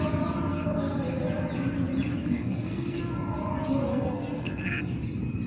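Distant shouts and calls of football players across an open pitch, over steady outdoor background noise.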